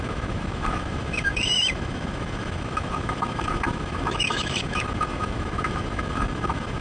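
Ospreys at the nest giving two short, high-pitched chirping calls, one about one and a half seconds in and another about four seconds in, over faint hiss.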